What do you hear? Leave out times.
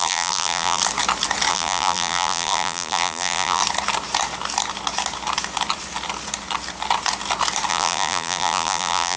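Small wire whisk beating egg yolks and sugar in a glass bowl: rapid, continuous clicking and scraping of the wires against the glass.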